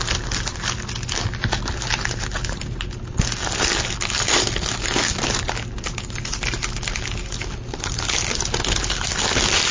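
Foil trading-card pack wrappers crinkling and tearing as they are ripped open by hand, in irregular bursts, loudest near the end.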